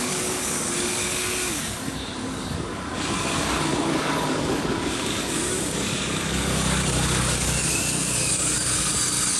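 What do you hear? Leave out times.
Small electric motors of a radio-controlled excavator whining as the boom, arm and bucket move, the whine rising and falling in pitch as each movement starts and stops.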